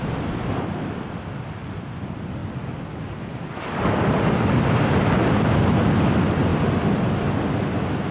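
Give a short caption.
Ocean surf: waves washing in and out in slow surges.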